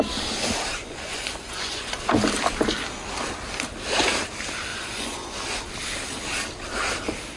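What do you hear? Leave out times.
Large cleaver-style knife slicing into a raw lamb leg: irregular soft cutting and rubbing strokes through the meat.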